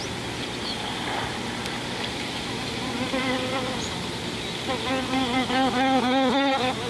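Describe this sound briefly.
Steady buzzing of flies and other insects.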